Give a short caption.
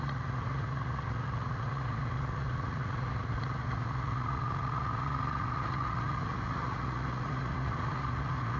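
Moto Guzzi V7 Classic's air-cooled transverse V-twin running steadily at road speed through twin megaphone exhausts, heard from the rider's seat.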